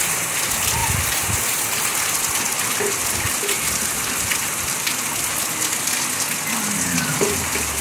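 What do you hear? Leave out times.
Steady rain falling on clay-tiled roofs and a wet stone-paved street: an even hiss with scattered sharp drip ticks.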